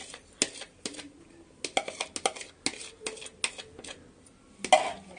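A metal spoon clicking and scraping against a bowl and the rim of a pressure-cooker pot while yogurt is spooned into the curry: a string of light, irregular clicks.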